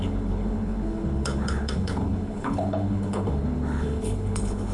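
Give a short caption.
A metal spoon and a spatula clinking and scraping against a stainless steel bowl and a small tempering pan as the fried tempering is scraped into the tomato chutney and stirred in. The sharp clinks come irregularly.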